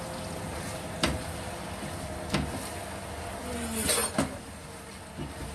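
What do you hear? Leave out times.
Eggplant and minced pork sizzling in a nonstick frying pan.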